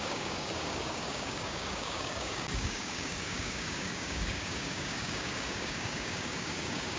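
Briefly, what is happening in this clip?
Shallow mountain stream rushing over rocks, with water pouring from a wooden trough and splashing onto stones.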